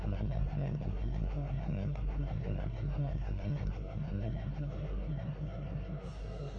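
Norfolk Southern EMD SD70ACe diesel locomotive idling with a steady, throbbing low drone. A hiss comes in suddenly near the end.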